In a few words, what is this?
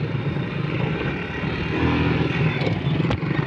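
motorcycle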